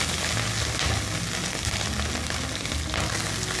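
Broccoli sizzling in hot oil with chopped chili as it is added to a frying pan, a steady hiss broken by a few light clicks from the florets and spatula against the pan.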